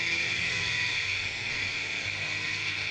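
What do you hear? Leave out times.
Snowmobile engine running steadily at trail speed, heard from the rider's seat, its pitch drifting gently up and down, with a steady high whine over it.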